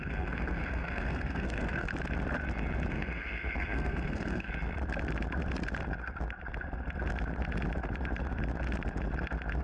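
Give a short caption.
Mountain bike riding over a dirt forest trail, recorded by an action camera: low wind rumble on the microphone with tyre noise and frequent short rattles and knocks as the bike goes over bumps.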